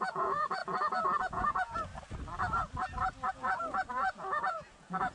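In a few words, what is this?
goose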